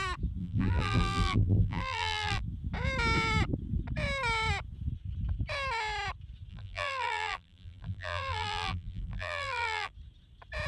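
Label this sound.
watercock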